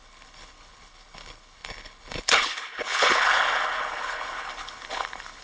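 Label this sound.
gunshot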